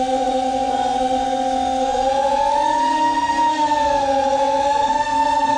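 Electric motors and propellers of a Mini Talon quadplane whining on board as it climbs, several steady tones at once; the pitch rises a little about two seconds in and then eases back slightly.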